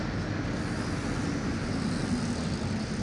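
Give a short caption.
Steady low rumble of city traffic.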